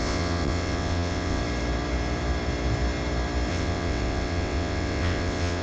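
A steady electrical hum, with one small knock about half a second in.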